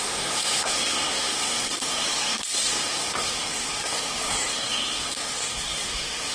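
Small fire of dry sticks crackling, with about ten sharp pops and snaps scattered through it, the loudest about two and a half seconds in, over a steady background hiss.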